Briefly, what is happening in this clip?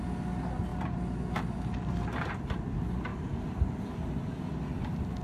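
JCB 3DX backhoe loader's diesel engine running steadily as the backhoe arm digs and swings.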